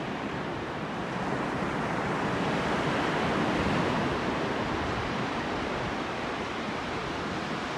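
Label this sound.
ocean surf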